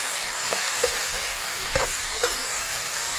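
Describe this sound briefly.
Chunks of boiled pork frying in rendered pork fat in a metal wok: a loud, steady sizzle.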